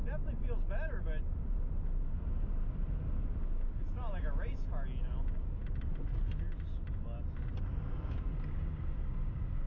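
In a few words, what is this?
diesel truck engine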